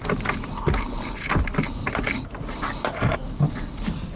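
Scattered light clicks and knocks of a hand tool and metal parts being worked by hand at a brake master cylinder, irregular, with the sharpest click about three seconds in.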